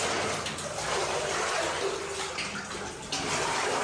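Footsteps wading through shallow, muddy water on the floor of an old mine tunnel, with water sloshing and splashing around the legs.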